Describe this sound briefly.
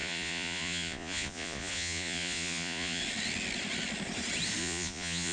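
Onboard sound of a Yokomo YD2 RC drift car being driven: its brushless motor whines, rising and falling over and over as the throttle is worked, over a steady rush of drivetrain and sliding tyres.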